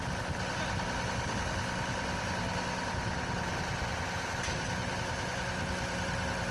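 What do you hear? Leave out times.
Ship's cargo crane machinery running with a steady hum, its pitch changing a few times as the hoist works, with a few faint clicks.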